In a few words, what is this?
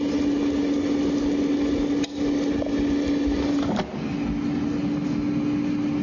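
air fryer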